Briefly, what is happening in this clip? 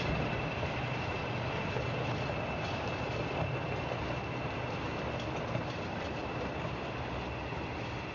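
OO gauge model train running on the layout track: a steady high motor whine over the rumble and clicking of the wheels on the rails.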